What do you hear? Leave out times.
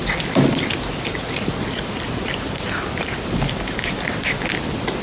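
Tabby cat biting off and chewing blades of cat grass.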